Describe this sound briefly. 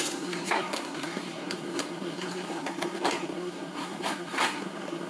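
Irregular light clicks and knocks as a horizontal slat blind's headrail and slats are handled and pushed into the mounting brackets.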